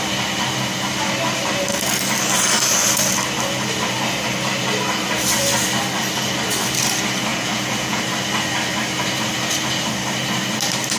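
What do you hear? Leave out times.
A matchstick struck on a matchbox and catching light.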